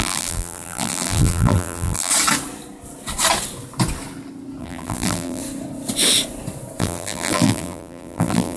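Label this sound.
snow shovel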